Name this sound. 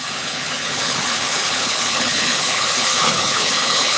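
steam locomotive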